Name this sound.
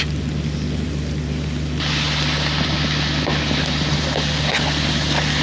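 frying pan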